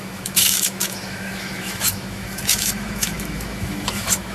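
A knife cutting through a log of rolled bread dough and the slices being set down on a parchment-lined baking tray: a few short scraping sounds, with a sharp tap a little under three seconds in.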